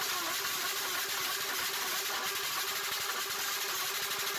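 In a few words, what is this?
motorcycle engine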